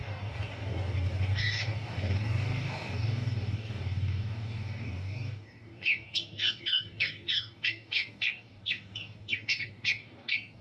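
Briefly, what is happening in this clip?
Long-tailed shrike (pentet) singing.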